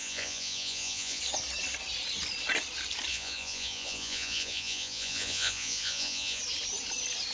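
A chorus of birds chirping and calling without a break, with one sharp knock about three seconds in.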